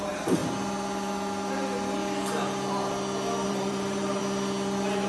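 Aluminium die casting cell's machinery running with a steady, constant-pitched hum, which starts with a short clunk about half a second in as the automatic ladle arm moves.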